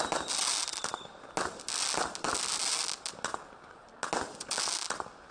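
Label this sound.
firework cake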